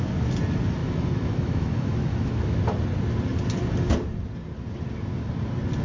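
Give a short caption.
Air-conditioning equipment running with a steady low rumble and air rush.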